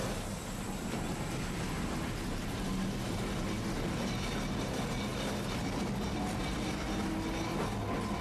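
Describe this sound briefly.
Tosaden streetcar running, heard from on board.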